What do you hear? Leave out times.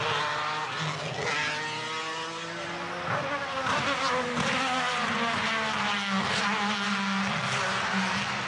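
1996 Alfa Romeo 155 V6 TI DTM race car's V6 engine at high revs, climbing through its gears in quick stepped upshifts of the sequential gearbox and falling back on lift-off and downshifts as the car laps past.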